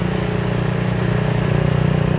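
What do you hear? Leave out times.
Suzuki Thunder 125's single-cylinder four-stroke engine running steadily under way, heard from the rider's seat.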